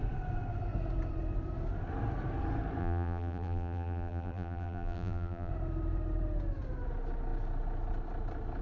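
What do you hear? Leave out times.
Mercedes-Benz Citaro city bus's diesel engine and drivetrain running under way, with a deep steady rumble and whining tones that rise and fall in pitch as the bus speeds up and slows.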